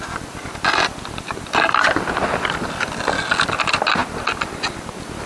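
Irregular scraping and crunching with sharp clicks from handling on the slushy, crushed ice around an ice-fishing hole. The loudest clicks come about two seconds in and just after four seconds.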